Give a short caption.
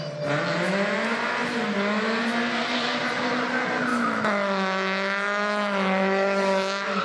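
BMW E36 3 Series Compact being drifted: its engine revs climb and fall again and again as the throttle is worked, over the squeal of its sliding rear tyres.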